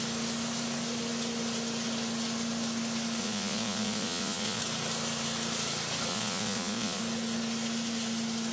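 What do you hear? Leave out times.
Agrinova AS10 self-propelled leaf vacuum running at a constant speed, its engine-driven fan pulling air and leaves in through the wide suction hose: a steady hum over an even rush of air.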